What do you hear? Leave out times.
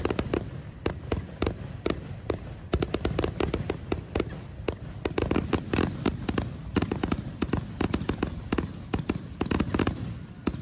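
Fireworks finale barrage.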